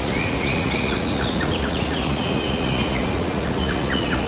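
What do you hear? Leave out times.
Outdoor nature ambience.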